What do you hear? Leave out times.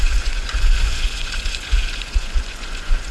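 Footsteps crunching and sliding down loose scree, with small stones rattling underfoot in an irregular rhythm.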